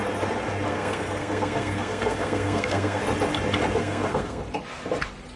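Zanussi ZWF 1621 W front-loading washing machine running in its rinse stage: a steady hum with water swishing in the drum. It stops near the end, followed by a few clicks.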